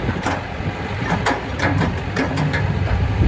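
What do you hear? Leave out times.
Hyundai R145LCR-9A hydraulic excavator's diesel engine running under working load as the boom, arm and bucket are moved and the upper structure slews.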